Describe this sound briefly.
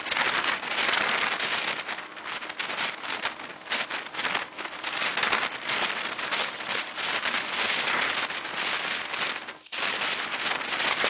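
Strong gusting wind buffeting the microphone.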